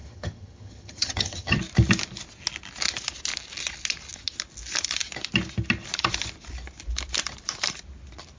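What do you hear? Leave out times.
Foil Pokémon booster pack wrapper being torn open and crinkled by hand: sharp crackling rustles in clusters, with short pauses.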